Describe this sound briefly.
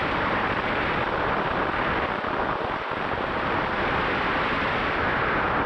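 Steady rush of wind over the microphone of a camera on an electric sailplane in flight, with its brushless motor and folding propeller running under power.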